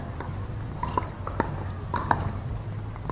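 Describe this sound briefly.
Pickleball paddles striking a hard plastic ball, with the ball bouncing on the court: a string of sharp, hollow pocks at irregular intervals, some quick pairs, over a faint low hum.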